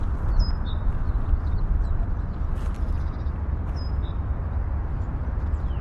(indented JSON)
{
  "title": "drava areas, melje - intimate squeakers",
  "date": "2015-03-29 13:10:00",
  "latitude": "46.55",
  "longitude": "15.69",
  "timezone": "Europe/Ljubljana"
}